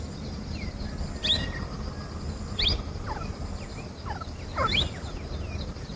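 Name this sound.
bird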